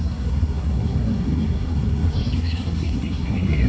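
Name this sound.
birds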